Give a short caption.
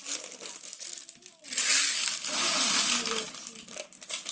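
Foil wrappers of Bowman Draft trading-card packs being torn open and crumpled by hand, crinkling and crackling continually.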